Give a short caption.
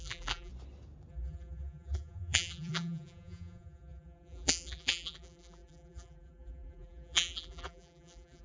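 Small thread snips cutting stitches as a seam is unpicked.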